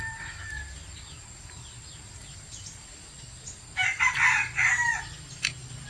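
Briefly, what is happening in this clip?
Rooster crowing.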